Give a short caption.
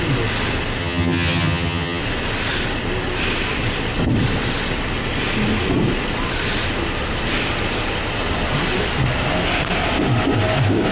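Indistinct voices of people talking, heard now and then over a steady background hum like traffic.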